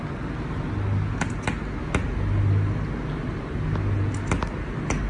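A small yellow songbird tapping its beak against a window pane: a few sharp clicks, one group about one and a half seconds in and another near the end, over a low hum that swells and fades.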